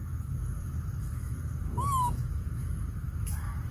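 A young macaque gives one short, high coo about two seconds in; the call rises and then dips slightly in pitch. It sits over a steady low rumble, and a faint click follows a moment later.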